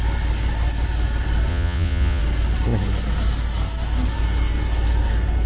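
Hand sanding of a repaired carbon-fibre spoiler with a sanding pad: quick back-and-forth rasping strokes, about four a second, stopping shortly before the end.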